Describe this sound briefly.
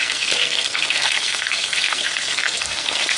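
Whole sugar apples deep-frying in a wok of hot oil: a loud, steady sizzle that starts suddenly as the fruit goes into the oil. A metal spatula stirs among the fruit.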